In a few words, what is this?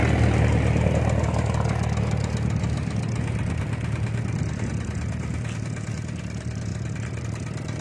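engine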